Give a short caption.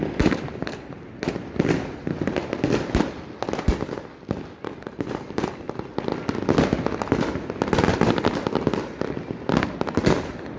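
Fireworks going off in quick, irregular succession: aerial shells bursting with bangs and crackling, many reports overlapping with no pause.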